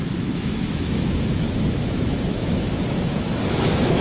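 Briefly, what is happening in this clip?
Heavy ocean surf breaking and washing up the beach.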